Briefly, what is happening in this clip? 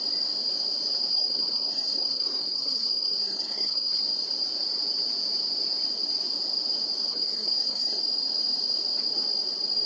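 Steady high-pitched drone of insects in the surrounding woodland, holding one unbroken pitch.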